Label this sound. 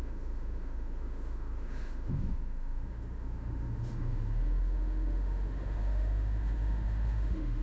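motorhome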